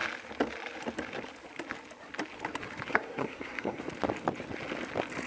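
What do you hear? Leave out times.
Bicycle rolling over a rough dirt and gravel trail: tyres crunching and the bike rattling with many small clicks and knocks.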